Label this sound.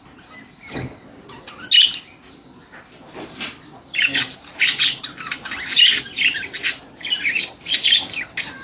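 budgie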